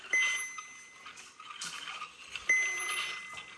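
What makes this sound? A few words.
bell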